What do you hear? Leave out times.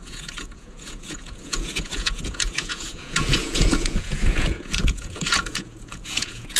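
Scattered metallic clicks and clinks as wiring nuts are fastened onto a pickup truck's alternator terminals with hand tools.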